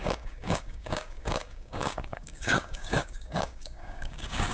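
Close-miked crunching of shaved ice with passion fruit pulp and seeds being chewed, a steady run of about two crunches a second.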